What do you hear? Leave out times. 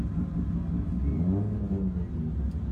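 Rotary engine of a drift car idling with a choppy note, heard from inside the cockpit.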